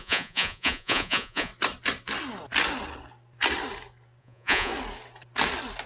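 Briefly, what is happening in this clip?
Air impact wrench running the crankcase bolts in a string of short bursts.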